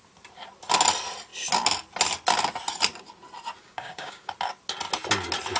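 Thin titanium plates and wire parts of a folding fire stand being handled and fitted together: metal scraping and rubbing against metal, with irregular light clinks and taps.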